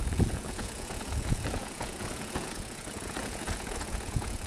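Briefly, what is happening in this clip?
Specialized Levo SL electric mountain bike riding down a wet root-covered dirt trail: tyres rolling, the bike rattling and knocking over roots, with wind on the microphone.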